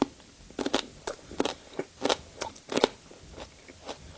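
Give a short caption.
A person biting into and chewing thick slices of raw aloe vera leaf, skin on: many short, irregular crunches as the leaf is chewed.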